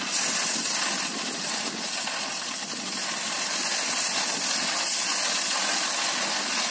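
Heavy dump truck's diesel engine running with its body tipped, as crushed stone slides out of the tailgate in a steady rushing noise.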